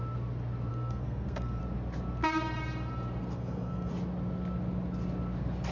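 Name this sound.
truck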